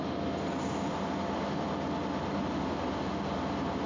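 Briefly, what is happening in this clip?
Mecof CS8 bed milling machine running under pendant control.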